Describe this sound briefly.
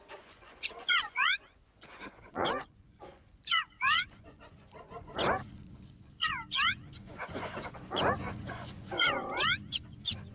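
Birdsong.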